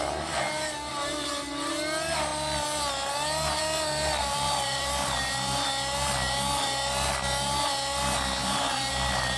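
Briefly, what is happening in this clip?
Miniature Aircraft Fury 55 RC helicopter in flight, its OS 50 nitro glow engine and rotor running hard, the engine note rising and falling as the helicopter is thrown through aerobatic manoeuvres.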